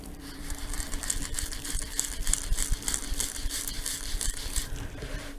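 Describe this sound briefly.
Foam ink blending tool scrubbed over paper, rubbing ink into the page in short strokes: a scratchy scrubbing sound broken by several brief pauses.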